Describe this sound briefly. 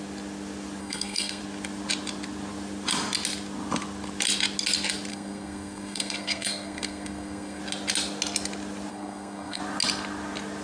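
Hand tool turning metal screws in a monitor arm's metal bracket: irregular sharp clinks, often in quick clusters, over a steady low hum.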